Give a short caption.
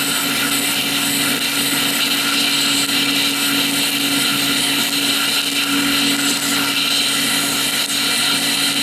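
Sandblasting cabinet nozzle blasting rust off a steel axe head: a steady hiss of air and abrasive.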